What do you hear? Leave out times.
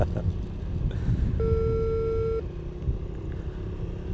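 Low, steady rumble of a car engine.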